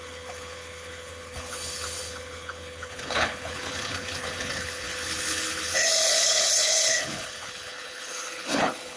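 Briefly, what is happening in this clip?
Soviet class L (Л-2331) 2-10-0 steam locomotive hissing steam.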